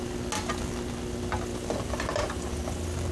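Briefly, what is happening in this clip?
A hand handling a small aquarium tank and its lid: scattered sharp clicks and taps at uneven intervals, over a steady low hum.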